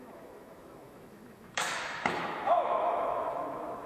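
Steel training swords clashing in a fencing exchange: a sudden bright scrape of blade on blade just under two seconds in, a second sharp hit about half a second later, then ringing that fades out.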